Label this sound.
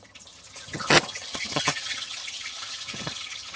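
frying food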